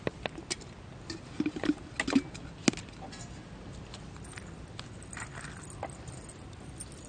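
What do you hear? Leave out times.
Aluminium pots and a metal bowl clinking and knocking as they are handled and set down on the ground.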